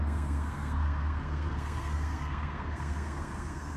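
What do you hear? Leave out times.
Aerosol spray-paint can hissing in a series of short bursts as a black outline is sprayed onto a wall, over a steady rumble of road traffic.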